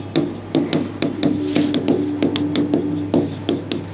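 Chalk writing on a chalkboard: a quick run of taps and short scratches as letters are stroked out.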